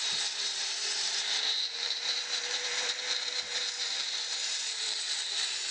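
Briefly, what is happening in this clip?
4-inch angle grinder with a multi-purpose cutting blade cutting through a cement brick: a steady motor whine over a gritty grinding hiss. The pitch sags slightly now and then as the blade takes load.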